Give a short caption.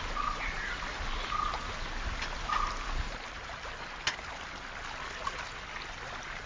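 Steady rushing of a nearby stream, with a few soft knocks and rustles as camping gear is taken out of a backpack and set down on a folding aluminium table.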